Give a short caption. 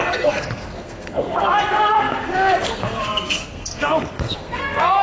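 Men's voices calling out across an outdoor football pitch during play, with a few sharp thuds of the football being kicked and bouncing.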